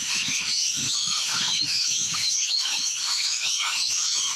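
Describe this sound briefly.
A large feeding flock of rainbow lorikeets screeching and chattering without a break, a dense, high-pitched din of many overlapping calls.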